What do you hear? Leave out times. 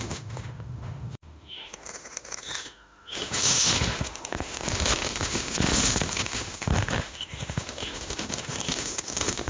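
Guinea pigs eating: a fast, irregular run of crunching bites and tearing of plant food, with short pauses now and then.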